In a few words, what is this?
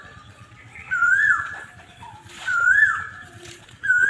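animal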